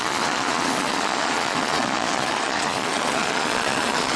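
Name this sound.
flowing water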